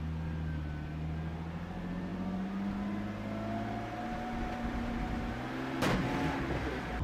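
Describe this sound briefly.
Car engine running, its pitch rising and falling with the throttle, while the exhaust is blocked by a rubber glove taped over a bottle on the tailpipe.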